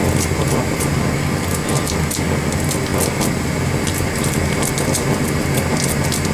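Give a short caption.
Fingers pressing and shaping raw minced-meat köfte patties: soft, sticky patting with many faint quick clicks, over a steady low hum.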